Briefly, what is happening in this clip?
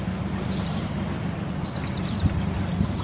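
Inboard engine of a Jeanneau Eau Claire 930 canal cruiser running at low speed with a low, steady note. Short bird chirps come in now and then.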